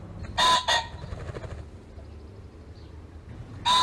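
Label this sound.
pheasant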